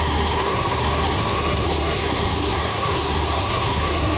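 A shop machine running steadily, a hum with a stack of even tones over a hiss, cutting off abruptly near the end.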